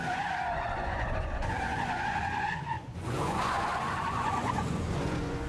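Ford police SUV's tyres squealing as it skids through tight turns: one long screech, a brief break just after two and a half seconds in, then a second screech. The engine runs underneath with a low rumble.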